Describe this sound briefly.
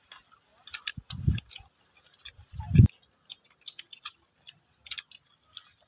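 Scattered small clicks and crackles of hands picking at food over plastic bags and sheeting, as people eat with their fingers.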